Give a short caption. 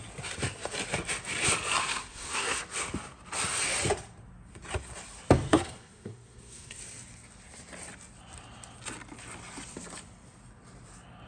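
Cardboard kit box being handled and opened, and the paper sheets inside pulled out: irregular rustling, scraping and crinkling of cardboard and paper, with a couple of sharp knocks against the box.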